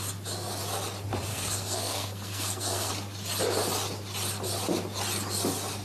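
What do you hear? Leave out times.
Stanley No. 60½ low-angle block plane taking wispy thin, not full-width shavings off a maple board: a hiss with each quick push, about a dozen strokes.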